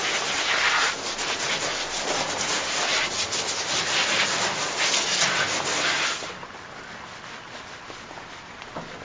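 Water spraying from a hand-held hose nozzle onto a dog's coat in a stainless steel wash tub, a steady hiss that cuts off about six and a half seconds in.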